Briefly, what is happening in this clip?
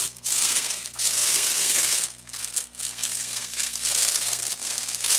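Thin plastic wrapper bag crinkling loudly as a bookshelf speaker is pulled out of it, in stop-start rustles with short pauses.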